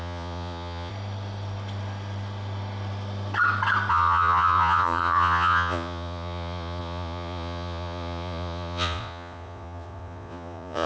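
Oscar DA1000 slow masticating juicer running at low speed with a steady low hum as gotu kola leaves are pressed through its auger. From about three and a half to six seconds, a louder crackling and squeaking comes as the leaves are pushed down the chute. The motor is switched off with a click about nine seconds in, and a short knock follows near the end.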